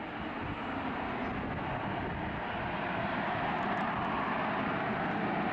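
F-35B Lightning II's F135 jet engine running, a loud, steady rush of jet noise that grows a little louder about three seconds in.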